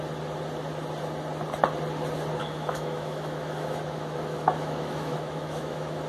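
Space heater running with a steady hum and hiss, with about four light clicks spread through.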